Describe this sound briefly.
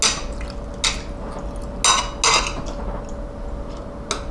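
Metal spoon and chopsticks clinking against ceramic plates and bowls during a meal: about six sharp, separate clinks at irregular intervals.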